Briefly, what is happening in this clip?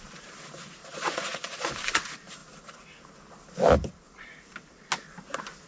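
Clothing and gear rustling as a person dresses and pulls on a boot.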